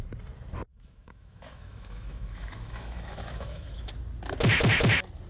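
Skateboard wheels rumbling on concrete pavement, then a loud clatter of the board slamming down onto the concrete close by, lasting under a second, about four and a half seconds in.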